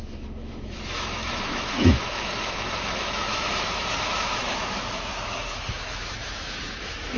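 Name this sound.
car wash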